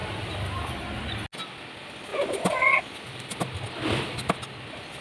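A cleaver chopping carrot on a wooden chopping board: a few sharp knocks in the second half, the last the loudest. A chicken clucks briefly about halfway through.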